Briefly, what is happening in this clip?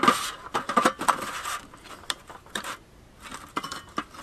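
Aluminium slats and support rods of a GSI Outdoors folding camp table clinking and scraping as the table is taken apart and the slats folded up: many light, irregular metal clicks and rubs.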